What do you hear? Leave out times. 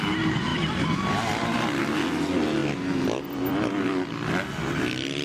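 Several motocross dirt bikes racing past, their engines revving up and down over and over as the riders work the throttle, with the overlapping whines rising and falling.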